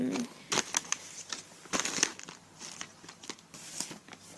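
Clear plastic packaging bag crinkling as it is handled, in short irregular rustles.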